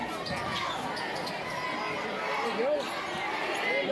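Basketball being dribbled on a hardwood gym floor, with short thuds, over a crowd's steady chatter and occasional shouts.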